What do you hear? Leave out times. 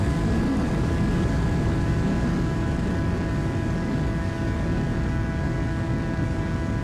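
FPV plane's motor and propeller whining steadily in flight, heard from the onboard camera with wind rushing past.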